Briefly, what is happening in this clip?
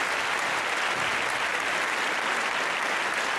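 A pool cue strikes the cue ball and billiard balls knock together.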